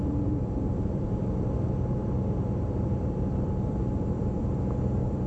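Steady drone of a small propeller plane's engine heard from inside its cabin, with a low hum underneath.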